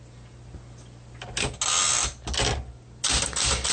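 1969 Smith Corona Classic 12 manual typewriter: after a quiet start, a click, then the carriage is returned with a rattling slide lasting about half a second, then another click. Near the end the typebars start striking the platen in quick succession.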